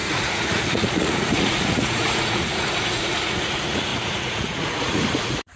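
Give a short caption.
Wind buffeting the microphone on a moving boat, over the steady running of its engine and rushing water.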